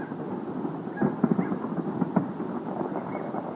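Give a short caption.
Distant fireworks.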